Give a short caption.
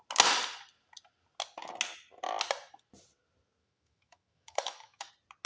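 A toy Chevrolet Camaro model car creaking and cracking under the weight of a bare foot.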